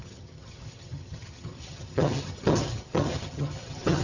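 Yeast bread dough being pressed and rounded by hand on an oiled tabletop: quiet at first, then about five faint, soft slaps in the second half.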